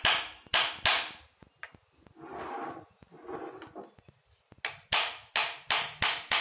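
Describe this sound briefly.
Hammer striking a steel punch on a thin German silver sheet, chasing the metal into a carved wooden relief: sharp metallic taps with a short ring.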